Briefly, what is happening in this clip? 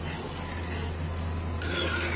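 Masala and fish sizzling in a blackened iron karahi.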